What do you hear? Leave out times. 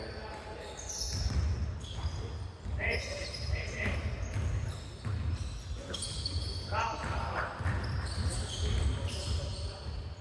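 Basketball bouncing on a hardwood gym floor during a game: a run of dribbles and other knocks, echoing in a large hall, with players' voices calling out between them.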